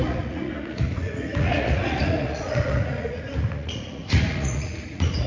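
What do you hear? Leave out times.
A basketball bouncing on a hardwood gym floor as players dribble and run, mixed with indistinct shouting from the players, all echoing in a large gym.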